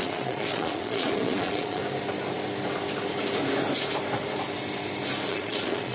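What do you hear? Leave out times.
Hotpoint Ariston front-loading washing machine on a quick 30-minute wash, its drum turning with a steady motor hum while wet laundry tumbles with repeated swishes and soft thuds.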